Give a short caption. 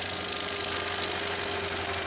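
Stump grinder's engine running under load while its toothed cutting wheel grinds into an oak stump, a steady engine drone mixed with the noise of wood being chewed to chips.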